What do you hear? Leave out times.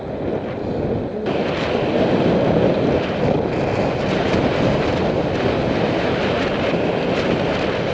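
Wind rushing over the microphone of a camera carried on a moving bicycle.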